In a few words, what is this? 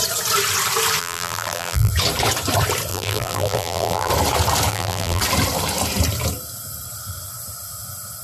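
water pouring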